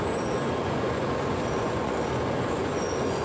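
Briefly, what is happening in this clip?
E2 series Shinkansen train running into the platform and slowing to a stop, a steady loud rumble of the passing train.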